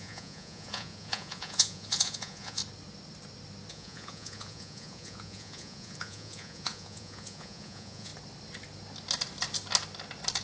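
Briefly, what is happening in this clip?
Maltese puppy eating from a plastic bowl.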